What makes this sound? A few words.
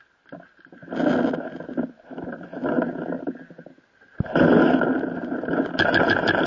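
paintball marker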